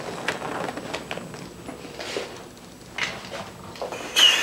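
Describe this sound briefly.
Rustling of a plastic positive-pressure biosafety suit being pulled on.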